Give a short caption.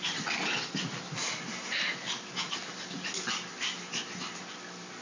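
Toy poodle's quiet panting and short, soft play noises in irregular bursts as it wrestles with a kitten.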